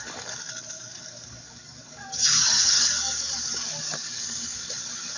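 Fish pieces going into hot oil in a wok: a sudden loud sizzle about two seconds in that slowly eases to a steady sizzle.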